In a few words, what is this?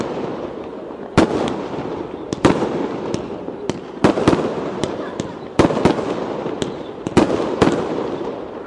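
fireworks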